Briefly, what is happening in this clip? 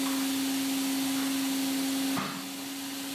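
Vertical single-beam stave-wood splitter running with a steady hum, with a few sharp knocks as the log is handled.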